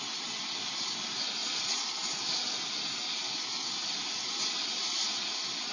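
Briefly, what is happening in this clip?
Oxyacetylene torch flame hissing steadily as it heats the edge of a Damascus knife blade to an even red for differential edge hardening.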